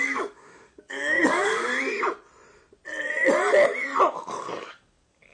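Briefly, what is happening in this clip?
Throaty vocal noises: a run of quick rhythmic grunts.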